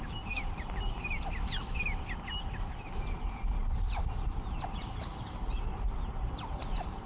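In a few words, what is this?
bird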